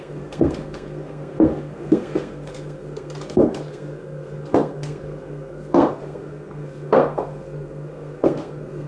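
Slow footsteps on a wooden floor: about ten sharp knocks roughly a second apart, two of them closer together about two seconds in, over a faint steady low hum.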